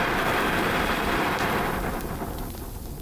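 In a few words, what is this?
ambient noise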